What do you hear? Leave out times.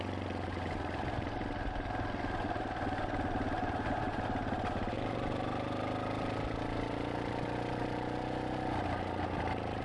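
Yamaha Serow single-cylinder four-stroke trail bike running, heard from the rider's helmet.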